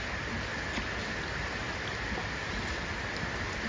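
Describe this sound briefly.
Steady rain hissing on a shed roof.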